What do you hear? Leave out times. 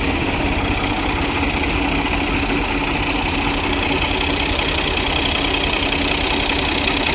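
Farm tractor diesel engine idling steadily.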